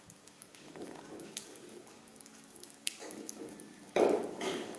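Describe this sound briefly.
Domestic white goose calling.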